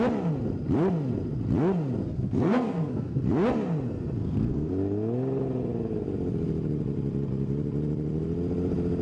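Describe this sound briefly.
Honda CBX1000's inline-six engine through a Devil aftermarket exhaust.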